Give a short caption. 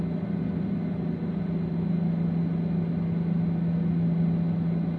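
Steady drone inside an airliner cabin while the plane stands still on the ground, with one strong low hum that does not change.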